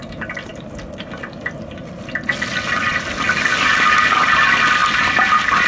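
Dried red chillies and whole spices frying in hot oil in a large aluminium pan, sizzling and crackling, stirred with a wooden spatula. The sizzle turns suddenly much louder about two and a half seconds in.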